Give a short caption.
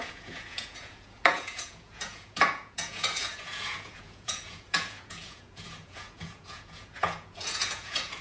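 A spoon stirring sliced apples in a stainless steel saucepan, with irregular clinks and scrapes against the pan.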